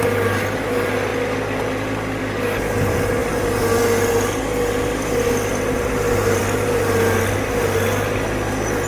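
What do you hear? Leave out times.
John Deere 1025R subcompact tractor's three-cylinder diesel engine running steadily, with a wavering higher whine over the engine note.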